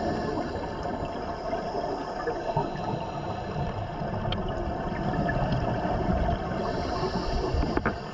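Scuba regulator breathing heard underwater: bubbling and gurgling of exhaled air over a steady rumble, with louder bursts of bubbles near the start and again about six and a half seconds in.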